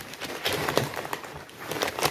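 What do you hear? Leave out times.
Newspaper crumpling and rustling as it is handled, a long run of small crackles.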